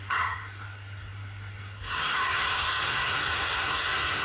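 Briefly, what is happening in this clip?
Two hammer blows on a steel centre punch marking a steel foot plate.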